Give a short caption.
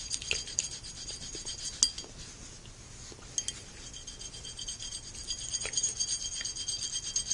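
Copper penny rubbed back and forth along a blued steel rifle barrel, a faint scratchy rubbing with a few light clicks, working off surface rust without harming the harder bluing. A faint steady high-pitched whine runs behind it.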